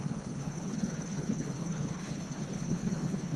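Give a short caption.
Insects in the grass keep up a steady, high-pitched chorus. Underneath are a low rustle and a few soft thuds from someone walking through the grass.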